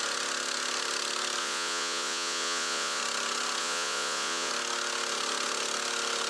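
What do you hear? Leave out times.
Engine-driven portable band sawmill running, its blade cutting through a log.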